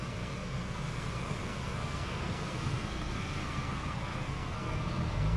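A vehicle engine idling steadily, a low rumble that swells slightly about five seconds in.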